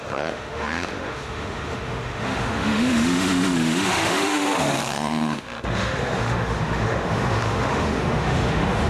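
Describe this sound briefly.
Motocross dirt bikes' engines revving hard and rising and falling in pitch as riders race past, with several louder pass-bys.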